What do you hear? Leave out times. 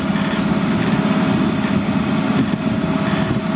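A boat's motor running steadily at an even speed with a constant low hum, over wind and water noise.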